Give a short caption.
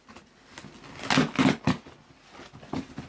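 Cardboard delivery box being handled and pulled open by hand: irregular scrapes, rustles and sharp knocks of cardboard.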